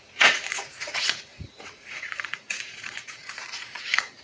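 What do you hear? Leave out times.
Sheets of 4x4-inch patterned scrapbook paper handled and laid onto a pile: scattered rustling and sliding of paper.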